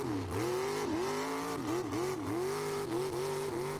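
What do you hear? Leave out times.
Engines of lifted, big-tyred mud trucks revving hard as they power through a mud track.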